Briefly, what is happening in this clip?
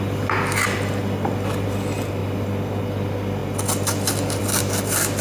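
Knife slicing thick rounds from a white onion on a wooden cutting board, the blade knocking on the board now and then.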